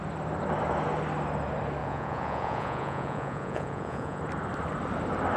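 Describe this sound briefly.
Jet noise of a Boeing 717-200's two Rolls-Royce BR715 turbofans at takeoff power during the takeoff and climb-out.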